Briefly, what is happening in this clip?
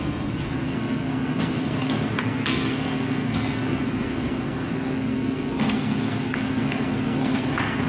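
Polyurethane shoe-sole pouring machine running with a steady hum, with irregular sharp metal clicks and knocks as the moulds are clamped and opened.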